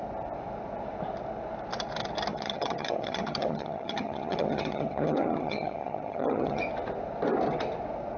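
Ratchet strap being tightened over a load: a run of rapid ratchet clicks, then several heavier ratcheting strokes about a second apart.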